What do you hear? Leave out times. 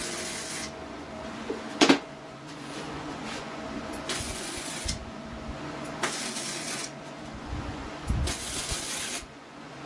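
Wire-feed welder laying short tack welds on steel bar.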